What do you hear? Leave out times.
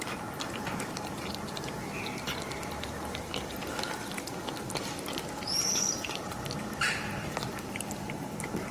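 Cats eating wet cat food from a plastic tub, with many small wet chewing and lapping clicks.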